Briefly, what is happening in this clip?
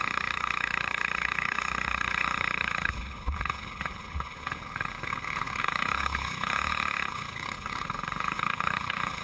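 Stock Briggs & Stratton go-kart engine at racing speed, heard close up on the kart, its note rising and falling as the throttle comes on and off through the turns.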